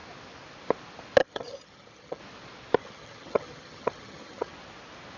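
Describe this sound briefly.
Kitchen knife chopping ripe muskmelon on a wooden cutting board.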